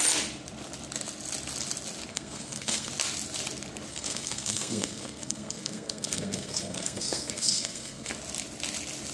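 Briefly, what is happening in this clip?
Plastic courier mailer and its packaging crinkling and crackling as it is torn and pulled open by hand.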